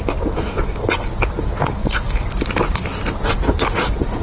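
Close-up mouth sounds of a person biting into and chewing a chocolate-coated dessert: many small, irregular crisp crunches.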